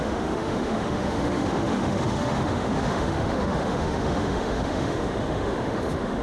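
Sea surf breaking on rocks and washing around them: a steady rush of water, mixed with wind on the microphone.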